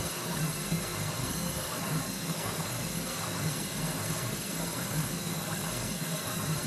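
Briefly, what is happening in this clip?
CNC spindle running steadily as a fine tapered cutter mills a bone guitar-nut blank: an even cutting noise with a thin high whine over a low hum.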